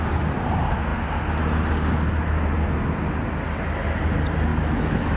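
Steady rumble of distant road traffic, an even low noise with no distinct events.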